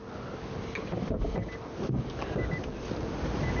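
Rustling and knocks from a handheld camera being moved around inside a car, with a low rumble of wind on the microphone building from about a second in.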